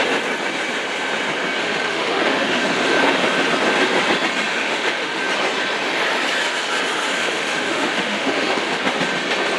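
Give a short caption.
Freight cars of a long mixed train rolling past close by: steel wheels clattering over rail joints over a steady rumble.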